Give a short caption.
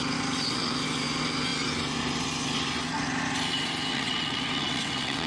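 Electric angle grinder with an abrasive cut-off wheel running steadily under load, grinding through the wall of a rusty steel pipe to cut a saddle.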